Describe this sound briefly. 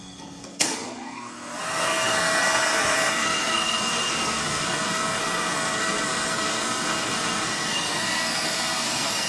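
Gast R7100 regenerative blower.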